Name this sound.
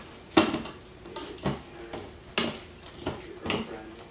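utensils on bowl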